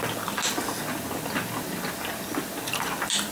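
A person chewing and biting into shawarma, with small wet mouth clicks and two sharper smacks, about half a second in and near the end.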